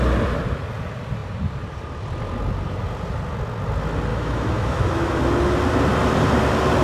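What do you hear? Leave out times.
JCB backhoe loader's diesel engine running under load as it pushes soil with its front bucket, the engine note rising and falling in pitch with the work.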